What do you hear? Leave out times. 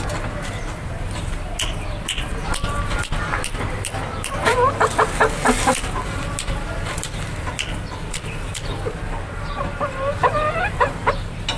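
Aseel gamefowl clucking softly in short calls, with many sharp clicks among them.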